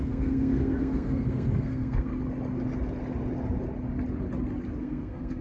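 Wind rumbling on the microphone over a steady low drone, like a distant motor, that fades out near the end.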